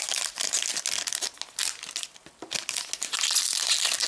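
Foil trading-card booster pack being crinkled and torn open by hand: irregular crackling, with a sharp crack a little under two seconds in and denser crinkling near the end.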